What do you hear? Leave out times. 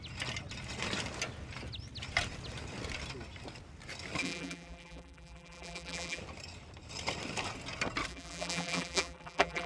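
Tilmor Pioneer Rotovator, a hand-pushed rotary cultivator, its steel tines and star wheels clinking and rattling as they turn through dry, cloddy soil, in uneven bursts as it is pushed along.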